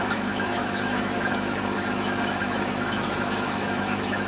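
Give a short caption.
Aquarium pump running: a steady electric hum with water trickling and faint scattered ticks.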